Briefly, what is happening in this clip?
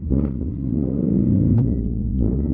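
Scion FR-S's flat-four engine running.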